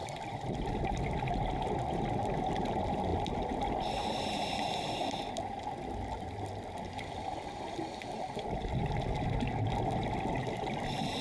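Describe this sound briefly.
Scuba breathing heard underwater.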